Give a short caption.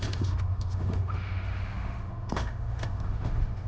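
A steady low mechanical drone underneath.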